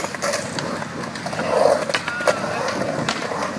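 Skateboard wheels rolling through a concrete bowl, with a few sharp clacks as the board and trucks hit the concrete, the last pair near the end.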